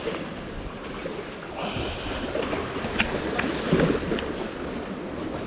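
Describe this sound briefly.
Sea water sloshing and washing among concrete tetrapods, with wind buffeting the microphone.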